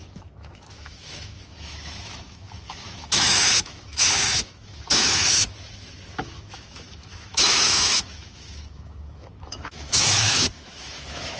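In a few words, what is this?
spray gun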